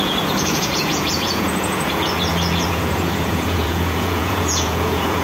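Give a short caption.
Yard ambience: a steady low hum with faint, short bird chirps and twitters scattered through, a few at a time.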